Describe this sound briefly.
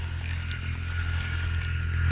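A motor engine running steadily at a distance, its low hum slowly growing louder, with faint scattered ticks above it.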